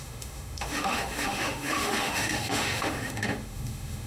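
A knife stirring and scraping melting butter around a ceramic-coated frying pan, with a few sharp clicks of the blade against the pan, from about a second in until near the end. The butter sizzles faintly in the hot pan.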